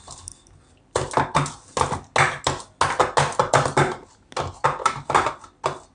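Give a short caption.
Steel bowl pressed and patted against a steel plate to spread soft gram-flour dough: a run of irregular metal taps and scrapes.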